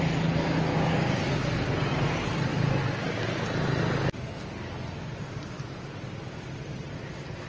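Steady low hum of outdoor background noise, with no clear separate events. It drops abruptly to a quieter steady hiss about four seconds in.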